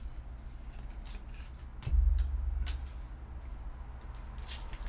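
Trading cards being handled and laid down on a table: a few brief slides and clicks of card stock, over a steady low hum that gets louder about two seconds in.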